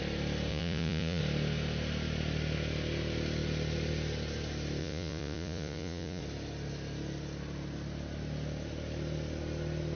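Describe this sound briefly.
Polaris Ranger UTV engine idling close by.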